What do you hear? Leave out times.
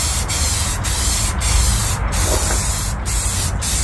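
Aerosol spray can of Rust-Oleum gloss protective enamel spraying paint onto a riding-mower hood, a continuous steady hiss.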